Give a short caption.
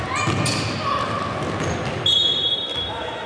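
A basketball bouncing repeatedly on a hardwood court, echoing in a large sports hall, with voices calling out over it.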